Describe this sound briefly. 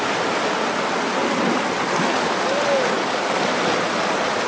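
Creek rapids rushing steadily.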